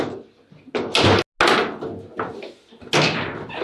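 A foosball table in play: sharp knocks and slams as the ball is struck by the players and the rods knock against the table. The two loudest hits come close together about one and a half seconds in.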